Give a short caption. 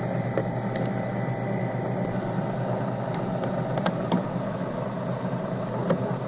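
Small beer-cooler refrigerator running: its fan and compressor hum steadily.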